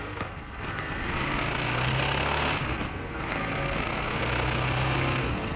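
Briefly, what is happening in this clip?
Aprilia Pegaso 650 Cube motorcycle's single-cylinder engine idling steadily.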